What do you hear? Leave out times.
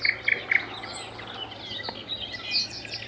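Songbirds singing in a spring dawn chorus: many chirps, whistled notes and fast trills of rapidly repeated notes.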